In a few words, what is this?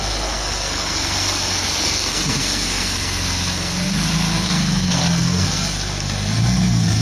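car engine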